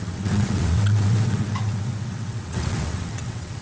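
A low rumble that swells about a second in and fades toward the end, with a few faint clicks over it.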